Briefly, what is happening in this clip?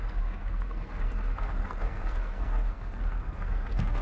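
Mountain bike tyres crunching steadily over loose gravel, with wind buffeting the microphone as a heavy low rumble, and a few sharp clicks of stones.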